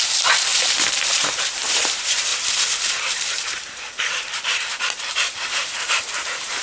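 Entlebucher Mountain Dogs scuffling and trotting through dry fallen leaves, the leaves crackling and rustling in irregular bursts, with dog panting, and a single sharp click about four and a half seconds in.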